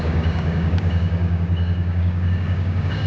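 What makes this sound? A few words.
train horn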